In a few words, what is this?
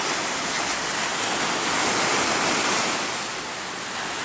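ocean waves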